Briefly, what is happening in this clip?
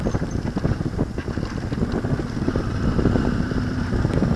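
Yamaha motorcycle running at riding speed, its engine mostly buried under gusty wind buffeting on the microphone.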